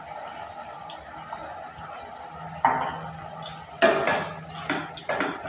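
Steel spoon scraping and clinking against a stainless steel pan as it stirs a thick onion-tomato masala, a few short strokes starting about three seconds in after a few faint ticks.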